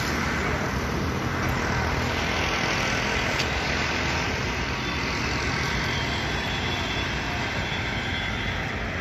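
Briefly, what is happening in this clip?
Car horns honking again and again in short blasts in a stalled jam of cars, over the low rumble of idling engines.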